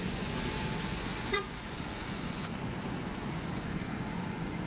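Steady road traffic noise from passing cars, with one short car-horn toot about one and a half seconds in.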